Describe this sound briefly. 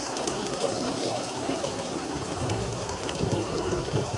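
Water trickling and splashing steadily in a garden railway's rock-lined pond water feature.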